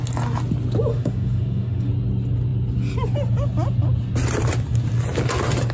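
Platform shoe heels clacking on concrete and crushing small toy cars, giving a series of sharp cracks and crunches, loudest about five seconds in. A steady low hum runs underneath.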